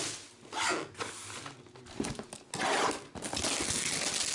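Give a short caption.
Plastic shrink wrap being torn and crinkled off a trading-card box, in several uneven bursts of ripping and rustling.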